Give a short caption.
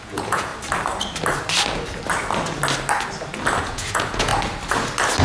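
Table tennis rally.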